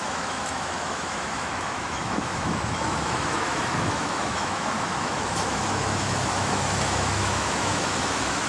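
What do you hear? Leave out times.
Steady road traffic noise, with the low hum of vehicle engines swelling and fading as they pass.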